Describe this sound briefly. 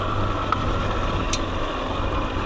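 Two-stroke single-cylinder engine of a 2021 Husqvarna TE250i dirt bike running under way, with the throttle opened in short bursts several times over steady engine noise.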